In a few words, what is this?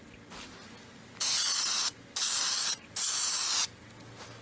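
spray can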